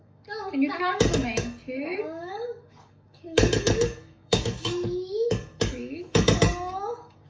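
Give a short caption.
A metal tablespoon knocks against a stainless-steel mixing bowl, shaking spoonfuls of butter into it.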